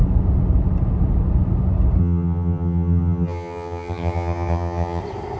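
Steady low road rumble inside a moving pickup's cab. About three and a half seconds in it cuts off sharply to a quieter, steady hum at a gas pump while the truck is being refuelled.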